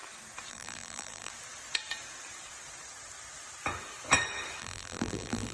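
Shredded green papaya sizzling steadily in oil in a nonstick wok, with a few light clicks. About three and a half seconds in, a wooden spatula starts stirring and scraping it round the pan, with one sharp knock just after.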